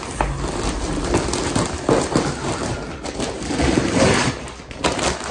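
Plastic packaging crinkling and cardboard rustling as hands dig through a shipping box, with a few sharp clicks and taps.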